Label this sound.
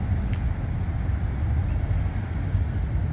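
train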